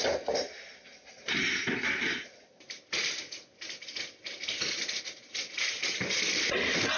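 Ceramic floor tiles cracking and popping up off the floor as they buckle (tile tenting): sharp cracks near the start and again about one and a half seconds in, scattered ticks, then a dense crackling that grows louder over the last second or so.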